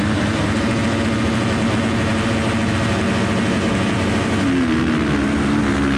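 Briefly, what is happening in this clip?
Motocross motorcycle engines racing in a pack, the nearest bike loudest.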